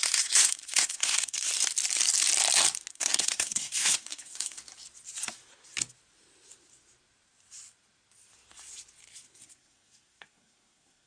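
Foil wrapper of a Pokémon trading-card booster pack crinkling and tearing open for about four seconds. Then quieter rustles and a few sharp clicks as the stack of cards is handled.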